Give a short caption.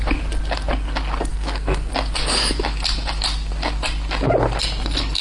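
Close-miked eating: a person biting and chewing crisp battered fried food and soft flatbread wraps, with frequent irregular crunches and crackles and wet chewing.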